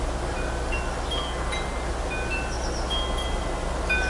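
Wind chimes ringing lightly: scattered single notes at several different pitches, each held briefly, over a steady low background hum.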